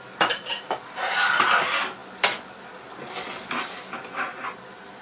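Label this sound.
frying pan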